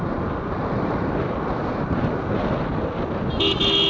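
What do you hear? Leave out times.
Steady wind and road noise of a vehicle travelling on a highway.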